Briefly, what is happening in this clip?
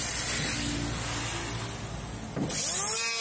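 Handheld electric wood planer cutting along a plank in repeated passes.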